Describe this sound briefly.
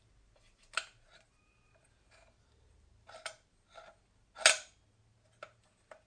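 Scattered clicks and knocks as an Einhell TC-MA 1300 wall chaser's plastic housing and metal blade guard are handled and turned over.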